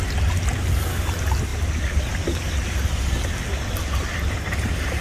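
Wind buffeting the microphone outdoors, a steady, unsteadily flickering low rumble.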